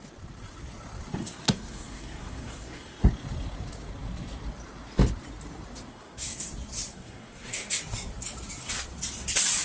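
Steady background of a car park with cars, broken by a few sharp knocks. From about halfway through come repeated rattling and clattering bursts of metal shopping trolleys being handled.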